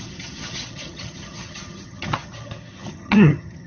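Salt being shaken from a shaker onto meat in a foil pan: faint soft ticks and rattles over a quiet background, with a short hummed "hmm" near the end.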